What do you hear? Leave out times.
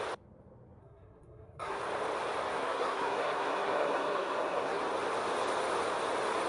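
Steady rushing noise of surf and wind on a beach.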